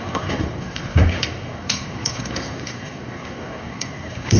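Scattered light clicks and taps of a small screwdriver working the screws of a plastic wire terminal block, with the sharpest pair of clicks near the end.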